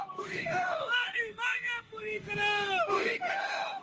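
A crowd of young men chanting protest slogans together in short shouted phrases, repeated one after another.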